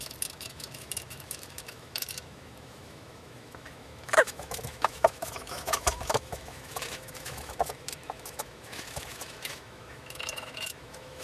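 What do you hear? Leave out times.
Metal clinks and rattles of a wrench and loose engine parts as the rocker shaft assembly is unbolted and lifted off a Volkswagen Beetle's air-cooled flat-four cylinder head.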